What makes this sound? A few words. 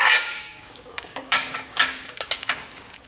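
electric ratchet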